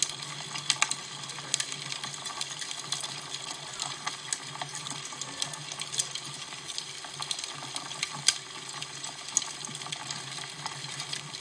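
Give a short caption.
Fire crackling: frequent irregular sharp pops and snaps over a steady rushing hiss and a low hum.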